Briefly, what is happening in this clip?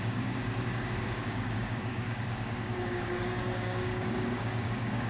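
Truck-mounted tree-felling crane running steadily.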